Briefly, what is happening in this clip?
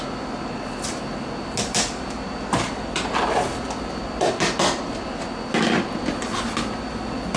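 Scattered knocks and clunks of kitchen handling: the glass lid of a slow cooker lifted off and set on the counter, and plastic containers knocked against the crock as ingredients are tipped in.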